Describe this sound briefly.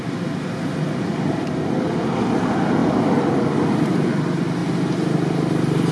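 A passing motor vehicle's engine.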